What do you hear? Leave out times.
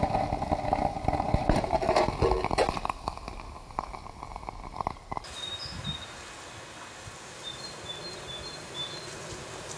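Aluminium foil reacting with liquid bromine.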